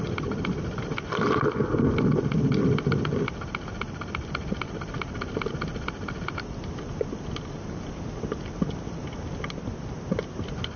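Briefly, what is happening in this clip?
Underwater ambience heard through a camera housing.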